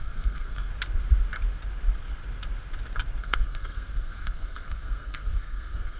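Wind rumbling steadily on the camera microphone, over scattered light clicks from the hooves and tack of a group of Icelandic horses walking on a sandy, stony riverbank.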